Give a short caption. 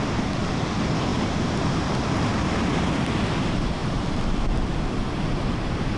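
Surf washing on the beach, with wind buffeting the microphone as a low rumble.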